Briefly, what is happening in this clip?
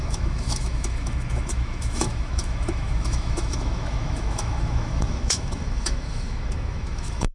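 Scattered light clicks and rattles of metal parts being handled behind a car headlight, over a steady low rumble.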